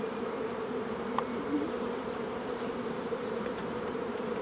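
A honeybee colony humming steadily from an opened hive, with bees on a frame lifted out of the brood box. A single short click sounds about one and a half seconds in.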